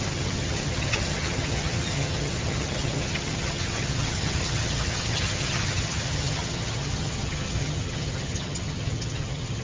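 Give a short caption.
Mistral wind blowing through a stand of dry giant reed (Canne de Provence, Arundo donax): a steady rustle and hiss of the dry leaves and canes over a low rumble, with a few faint ticks.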